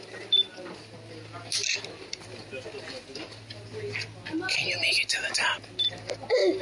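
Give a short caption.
A child's voice: a few short grunts or yelps.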